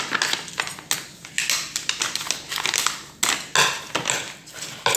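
A plastic packet crinkling as it is handled, mixed with irregular sharp clicks and taps of chopsticks against a plastic bowl.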